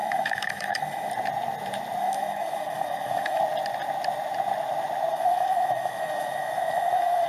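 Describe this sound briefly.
Underwater audio from a submerged camera.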